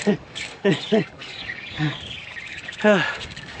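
A man's short grunts and breathy half-laughs, five or so brief voiced sounds, as he strains against a big shark on a heavy spinning rod. A faint high tone glides downward in the background partway through.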